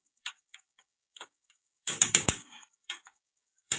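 Click-type torque wrench tightening cylinder head bolts: two bursts of rapid ratchet clicking, about two seconds in and again near the end. The wrench's click signals that the set torque of 80 has been reached and the bolt should not be tightened further.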